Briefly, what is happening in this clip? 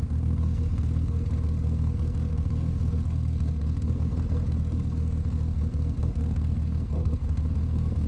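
1998 Mitsubishi Eclipse GST's turbocharged 4G63 four-cylinder engine, fitted with Kelford 272 camshafts, idling steadily after a cold start, heard close to its exhaust tip.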